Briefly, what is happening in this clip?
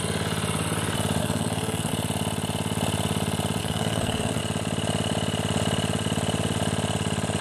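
Small single-cylinder petrol engine of a concrete power trowel running steadily.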